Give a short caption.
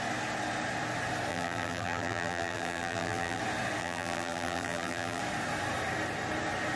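Portable carpet extractor's vacuum motor running steadily, drawing air and cleaning solution up through the floor wand as it passes over the carpet: an even, unbroken whoosh.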